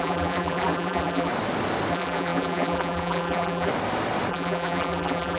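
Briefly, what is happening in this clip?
A steady, even rushing hiss of noise, unchanging in loudness.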